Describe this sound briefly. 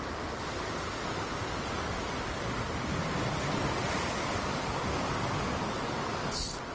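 Steady rushing noise of wind and sea on the microphone.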